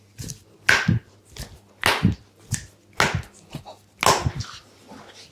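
Massage slaps: hands smacking on skin as a barber works a client's hand and arm, about one sharp slap a second, each followed by a softer thud, with lighter taps in between.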